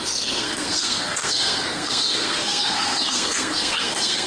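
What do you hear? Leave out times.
Small songbirds chirping at dawn.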